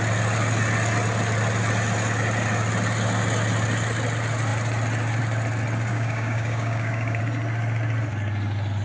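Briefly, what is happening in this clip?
Tracked rice combine harvester running steadily while it cuts and threshes paddy: a constant engine hum under the broad, even whirr of the cutting and threshing machinery.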